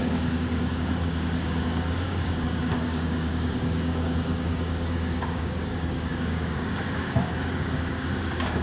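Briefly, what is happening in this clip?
Diesel engine of a Caterpillar 320D hydraulic excavator running steadily as the machine slews and lifts its boom, with a handful of short sharp clicks and knocks over the hum.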